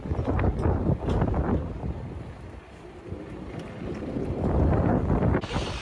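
Wind buffeting a phone microphone in loud, rumbling gusts: one spell of about a second and a half early on, a lull, then a second spell near the end.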